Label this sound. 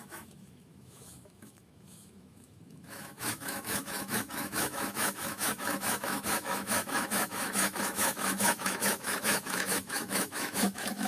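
saw and hatchet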